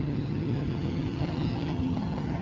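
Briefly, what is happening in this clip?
Highway traffic: motor vehicles passing on the road with steady engine and tyre noise.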